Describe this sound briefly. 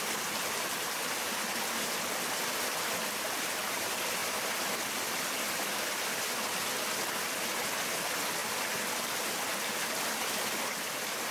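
Steady sound of water running over the rocks of a small stream.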